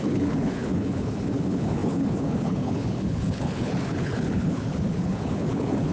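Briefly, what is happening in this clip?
Odakyu electric commuter train running past close by: a steady rumble of wheels on rails.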